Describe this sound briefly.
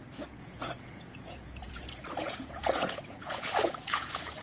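A dog wading and splashing in shallow lake water, with irregular splashes and sloshing.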